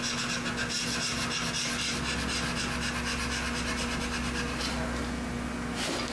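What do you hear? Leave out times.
Flat back of a steel blade rubbed back and forth on a fine DMT diamond sharpening plate in quick, even scraping strokes, removing the burr (wire edge) raised by sharpening.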